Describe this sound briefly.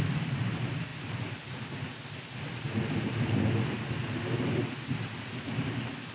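Thunderstorm.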